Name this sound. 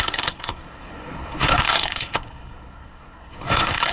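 kickstart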